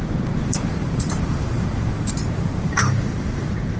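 A few faint computer mouse clicks over a low steady hiss: a sharp click about three-quarters of a second in, two quick double clicks, and another click about three seconds in.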